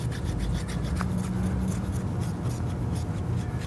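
A 3D-printed plastic gem rubbed by hand on paper loaded with polishing compound, a faint scratchy rubbing in quick, even strokes, several a second. It is the final polishing stage, after wet sanding to 1200 grit, to bring the gem to a high gloss.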